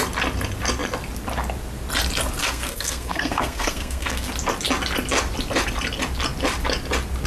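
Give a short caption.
Close-miked chewing of spicy jjajangmyeon with squid and vegetables.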